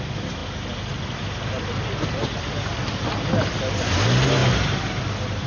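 Car engine running low and steady, with a louder swell of engine and tyre noise about four seconds in that lasts under a second.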